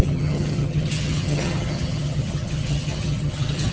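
Steady low hum of an idling truck engine, with intermittent clicking and rattling of the steel wire trap panels.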